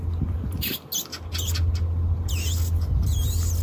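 Pomeranian puppy making high-pitched squeaky whines: a few short squeaks about halfway, then curved squeaky calls in the second half, over a steady low hum.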